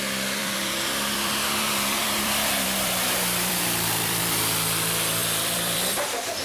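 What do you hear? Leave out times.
A pulling tractor's engine running hard through a pull.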